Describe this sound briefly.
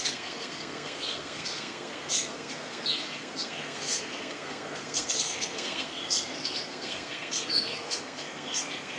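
Caged budgerigars chirping.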